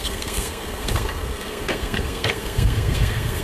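Honey bees buzzing around an opened hive, a steady hum, with a single sharp knock about halfway through.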